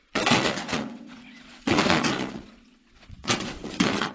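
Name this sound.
stones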